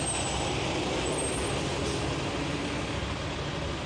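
Steady low rumble and broad hiss of a heavy motor vehicle running, even in loudness throughout, with faint steady engine tones.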